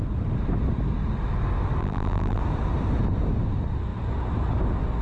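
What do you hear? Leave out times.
Steady wind buffeting a moving microphone over a low rumble of road noise.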